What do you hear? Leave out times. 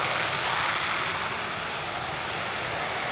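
Avro Vulcan's four Rolls-Royce Olympus turbojets at takeoff power, a loud, steady jet roar as the bomber rolls down the runway and lifts off.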